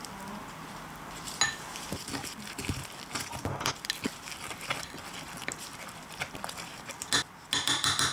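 A spoon stirring a thick batter in a ceramic ramekin: wet scraping with scattered clicks of the spoon against the dish, starting about one and a half seconds in, getting busier, and ending in a longer run of scraping.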